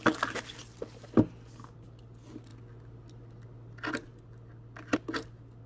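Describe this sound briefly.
Hands handling trading cards and card-box packaging on a tabletop.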